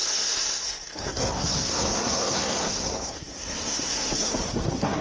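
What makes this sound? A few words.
skis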